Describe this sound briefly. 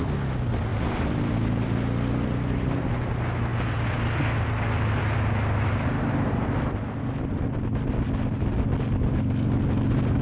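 Harley-Davidson V-twin motorcycle engine running under the rider.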